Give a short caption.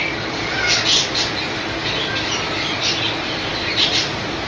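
Scattered short bird chirps and squawks over a faint steady low hum.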